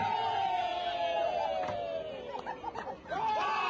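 Several men's voices shouting one long held call together, its pitch sagging slowly over about three seconds, then breaking into short shouted calls near the end: waiters' group chant for a dessert celebration.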